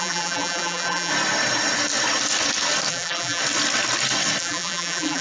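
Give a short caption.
Bathroom tap running in a thin steady stream into a ceramic washbasin. The water splashes on and around a cat sitting in the basin as it paws at the stream.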